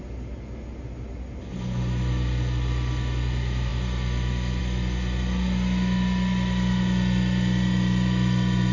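Diamond-cut wheel lathe spinning a Ford Raptor alloy wheel while its cutting tool machines the face: a steady machine hum. About one and a half seconds in it grows louder, as a hiss and two steady low tones join it.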